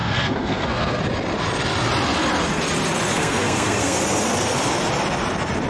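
Boeing 737 jet airliner passing low overhead on landing approach with gear down: a steady jet engine rush that swells as it comes over, with a high whine that falls in pitch as it passes.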